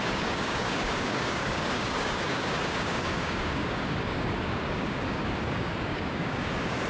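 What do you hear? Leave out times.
Steady rush of surf washing up a sandy beach, mixed with wind.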